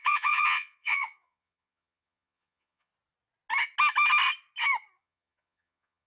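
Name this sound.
junglefowl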